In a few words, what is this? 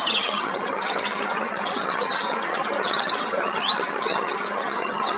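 songbird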